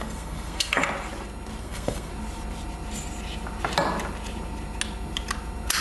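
Wheelchair restraint webbing and its metal buckles being handled, heard faintly: scattered light clicks and a few short rasping swishes as a strap is pulled.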